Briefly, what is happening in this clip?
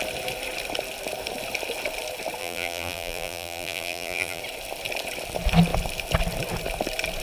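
Muffled underwater ambience picked up by a camera submerged in the sea: a steady watery rush with scattered sharp clicks and a few low thumps.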